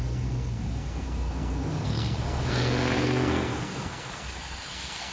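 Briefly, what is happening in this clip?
City motor traffic.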